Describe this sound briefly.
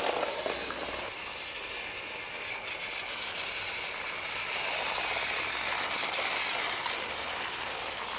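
Battery-powered Trackmaster toy trains running on plastic track: small electric motors whirring with the wheels running along the track, the sound jumping suddenly in level a few times.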